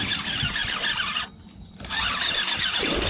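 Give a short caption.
Baitcasting reel whirring as line pays out on a cast.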